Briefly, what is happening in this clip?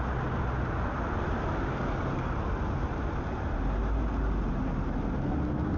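Street traffic on a busy city road: cars and buses driving past, a steady mix of engine rumble and tyre noise.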